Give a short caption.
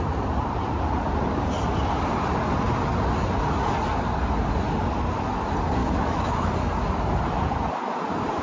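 Road traffic on a city street.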